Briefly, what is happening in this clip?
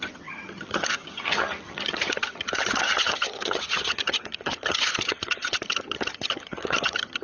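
Crinkling, rustling and clicking handling noise from a camera being grabbed and moved about close to its microphone.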